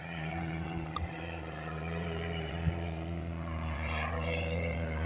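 A distant airplane's engine drone overhead: a steady low hum that grows gradually louder. There is one sharp click about two and a half seconds in.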